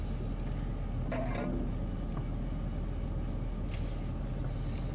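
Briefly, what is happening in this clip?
Chevrolet Silverado pickup running at low speed as it backs slowly out of a garage, heard from inside the cab as a steady low rumble.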